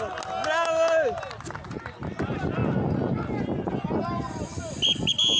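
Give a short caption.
Spectators and players shouting and cheering after a goal in an amateur football match, many voices calling out at once.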